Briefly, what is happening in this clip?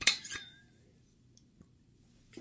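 Small hard objects clinking and clattering.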